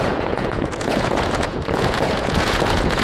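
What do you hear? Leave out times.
Many fireworks and firecrackers going off at once across a town, a dense, continuous crackle of overlapping bangs and pops.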